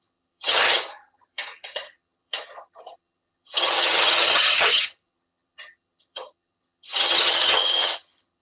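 Impact driver hammering in three short runs, the middle one the longest, with small clicks of tool and metal between: bolts being run out of a garden pulling tractor's frame during teardown.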